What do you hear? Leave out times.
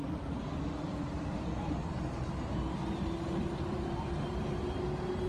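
Inside a DFW Skylink automated people-mover car: steady rumble of the train running.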